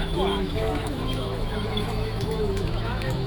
褒忠鄉龍岩村, Yunlin County - at the corner of the road
Matsu Pilgrimage Procession, People are invited to take free food, At the corner of the road